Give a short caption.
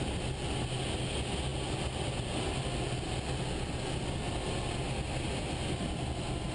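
Steady rushing airflow around a two-seat glider's cockpit and canopy, with heavy wind noise on the microphone, as the glider descends on approach to a field landing.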